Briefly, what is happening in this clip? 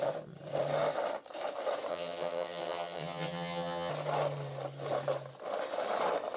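A plastic toy car is pushed back and forth across a hard floor by hand, its plastic wheels making a rough, uneven rolling noise with many small clicks.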